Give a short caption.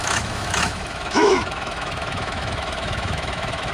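Tractor engine running steadily.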